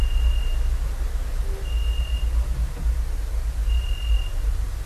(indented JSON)
{
  "title": "Mladinska, Maribor, Slovenia - late night creaky lullaby for cricket/19",
  "date": "2012-08-28 23:41:00",
  "description": "cricket outside, exercising creaking with wooden doors inside",
  "latitude": "46.56",
  "longitude": "15.65",
  "altitude": "285",
  "timezone": "Europe/Ljubljana"
}